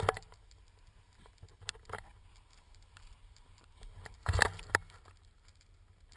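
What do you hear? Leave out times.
Skiing through deep powder, heard on a camera that moves with the skier: a steady low wind rumble, broken by about ten irregular sharp knocks and scraping swishes from skis and snow.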